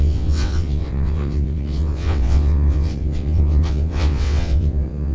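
Paper wrapper of a sterile catheter kit being unfolded by hand, crackling and rustling in irregular small clicks over a steady low hum.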